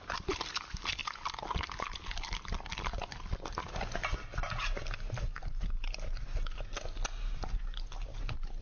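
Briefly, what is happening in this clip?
A large dog chewing and licking up a raw meal of meat, cartilage and bone from a stainless steel divided tray: close-up wet smacking, crunching and tongue-on-metal licking, one sharp click after another.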